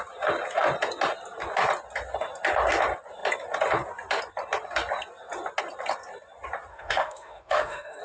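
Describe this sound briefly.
Irregular clicks, knocks and rattles of hands handling the plastic drain tray and metal parts beneath a refrigerator, in two busy stretches with a quieter lull in between.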